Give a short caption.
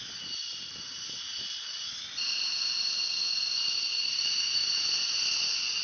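F-15 Eagle fighter's twin jet engines running at taxi power: a steady high-pitched whine.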